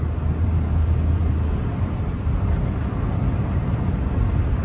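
Car driving along a city street, heard from inside: steady engine and road noise, with a low engine drone that fades out about one and a half seconds in.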